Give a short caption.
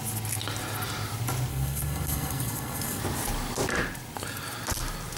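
Thick cardboard game tokens being popped out of a die-cut punchboard and set down on a tabletop. There are a handful of small, sharp clicks and taps.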